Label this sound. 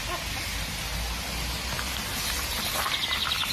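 bird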